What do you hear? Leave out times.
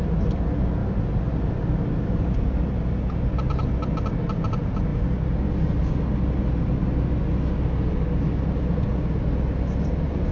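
Steady low rumble of engine and tyre noise inside a moving car's cabin.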